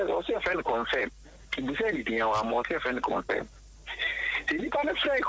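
Speech only: a person talking, with short pauses about one and three seconds in.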